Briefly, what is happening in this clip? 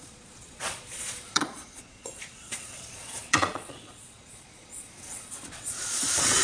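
Cordless drill boring into a plywood bench top.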